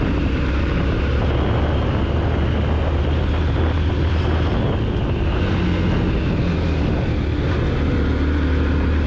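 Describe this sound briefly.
Yamaha FZ-X motorcycle's single-cylinder engine running steadily on the move, with wind rushing over the rider's microphone.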